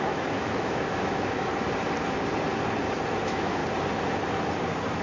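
Fire truck's diesel engine running steadily close by, with a steady whine over it.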